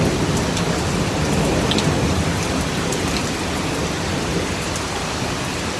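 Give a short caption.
Heavy rain falling steadily, with sharp drop ticks throughout.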